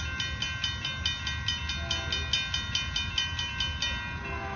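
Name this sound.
crossing bell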